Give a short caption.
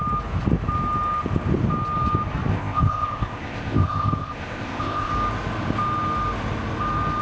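A vehicle's reversing alarm beeping at an even pace, one steady pitch, repeating throughout over a rumble of outdoor noise and wind.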